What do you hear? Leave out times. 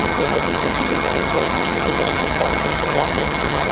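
Steady bubbling and trickling of air bubbles rising in a small aquarium, with a faint steady hum underneath.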